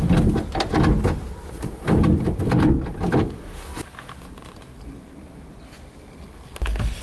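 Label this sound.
knocks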